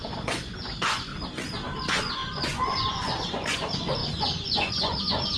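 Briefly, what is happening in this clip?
Free-range village chickens clucking, with a continuous run of quick, high, falling chirps and a few sharp clicks.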